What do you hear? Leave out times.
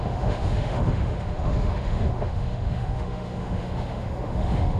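Steady engine hum from the fishing catamaran, with wind rumbling on the microphone throughout.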